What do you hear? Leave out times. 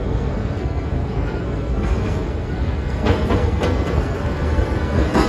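R46 subway train entering the station: a heavy steady rumble with the wheels clicking over rail joints, loudest as the cars run past.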